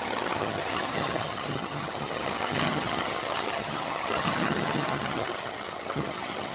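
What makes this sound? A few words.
ocean waves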